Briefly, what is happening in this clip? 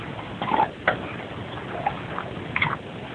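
Dog gnawing on a very large bone: faint, scattered clicks and scrapes of teeth on bone.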